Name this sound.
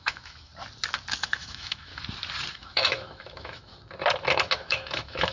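hand tools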